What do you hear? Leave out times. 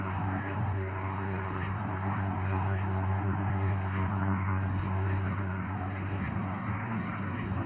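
Insects chirping, a high steady trill dotted with quick ticks, over a steady low hum.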